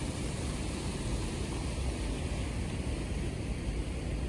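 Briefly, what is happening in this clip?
Water spilling over a stepped concrete dam and rushing over rocks, a steady, loud roar of falling water with no break.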